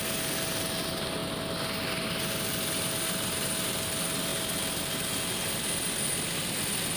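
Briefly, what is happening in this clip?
Helicopter engine and rotor noise heard inside the cabin in flight: a steady, dense drone with a constant whine.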